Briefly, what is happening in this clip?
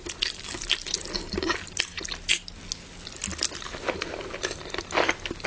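Close-miked wet eating sounds from creamy spaghetti carbonara with sausage: chewing and mouth smacks, with many small sticky clicks throughout.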